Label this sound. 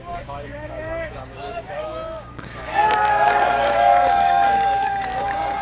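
players shouting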